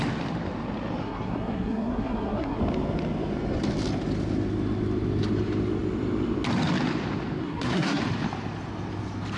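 A series of loud bangs over a steady vehicle engine hum: one right at the start, two about six and a half and seven and a half seconds in, and a sharp one at the very end, with fainter cracks in between.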